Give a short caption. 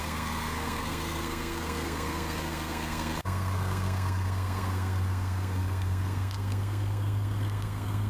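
Diesel multiple-unit passenger train's engine idling at the platform with a steady low hum.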